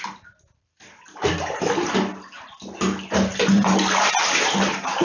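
A ferret paddling and splashing in shallow bathwater in a bathtub, held by a person's hands. After a short lull the splashing starts about a second in and keeps going, loudest a little past the middle.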